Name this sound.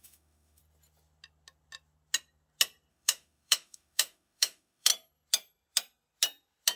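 metal rod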